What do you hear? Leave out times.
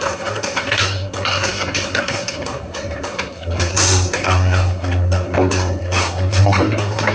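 Hand work inside a steel ute tailgate: scattered small metallic clicks and knocks of tools and parts as the latch brackets are worked on, over a steady faint hum.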